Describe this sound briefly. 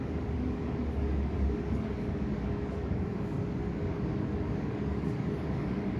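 MTR M-Train electric multiple unit heard from inside the car as it runs along an underground platform.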